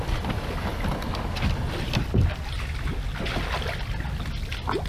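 Aluminium-free? No: a canoe being walked through shallow water, with water sloshing around the hull, scattered knocks and one louder thump about two and a half seconds in, over a low wind rumble on the microphone.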